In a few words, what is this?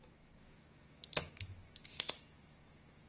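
desoldering pump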